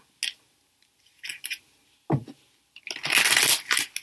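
Tarot cards being handled: a few short taps and rustles, then a quick run of rapid card-on-card crackling, like a shuffle, lasting about a second near the end.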